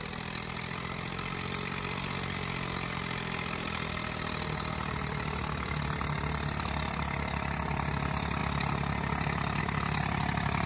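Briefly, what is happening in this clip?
Tractor diesel engines working hard under heavy load in a tug-of-war pull.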